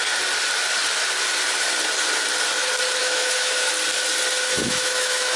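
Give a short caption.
Steady hiss of a propane burner heating a pot of scalding water.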